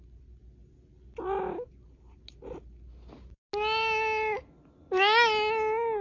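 A cat meowing: a short meow about a second in, then two long, drawn-out meows, the second louder and wavering in pitch.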